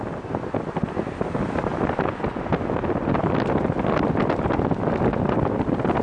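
Wind buffeting the camcorder microphone, with irregular crunching and rustling of footsteps through dry grass, several steps a second.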